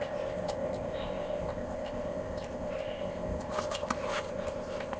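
A few faint clicks and taps as a small hot sauce bottle is handled and dabbed over tacos, over a steady low hum.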